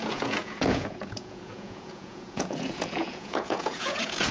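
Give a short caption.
A cardboard box and its packaging being opened and handled, giving irregular bursts of scraping and rustling.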